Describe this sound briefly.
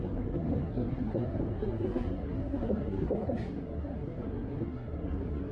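Toei 5300 series commuter train running at speed, heard from inside the car: a steady rumble of wheels on rail with scattered clicks from rail joints.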